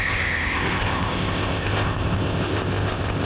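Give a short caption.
Rental go-kart engine running at speed from onboard, under steady wind noise on the microphone.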